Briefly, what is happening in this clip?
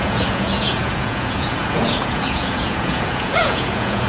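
Small birds chirping in quick, repeated short notes over a steady low hum.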